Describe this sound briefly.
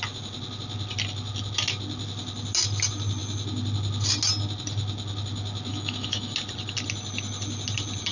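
Metal spoon clicking and scraping against the inside of a small glass jar while scooping out ghee: scattered sharp clicks and short scrapes.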